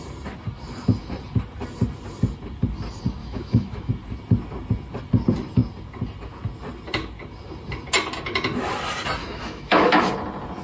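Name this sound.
hand tool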